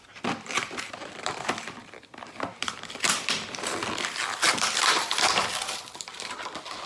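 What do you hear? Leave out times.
Card packaging being torn open and crinkled by hand: a long run of irregular crackles and rustles.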